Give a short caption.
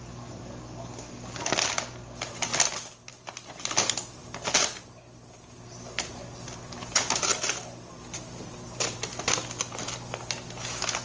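Brown paper bag rustling and crinkling in short irregular bursts as a hand presses on it and a cat moves inside it, over a steady low hum.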